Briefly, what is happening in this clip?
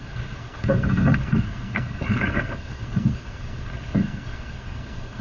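Choppy water slapping against a fishing kayak's hull, with irregular knocks and thumps.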